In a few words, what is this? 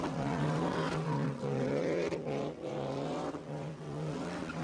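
car burnout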